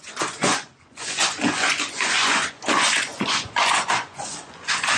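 Utility knife slicing through a large cardboard shipping box in repeated strokes, a scratchy rasp about two or three times a second.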